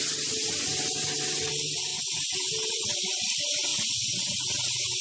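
Chopped onions and tomatoes frying in hot oil in a pan, giving a steady sizzling hiss.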